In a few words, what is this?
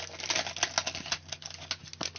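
card pack wrapper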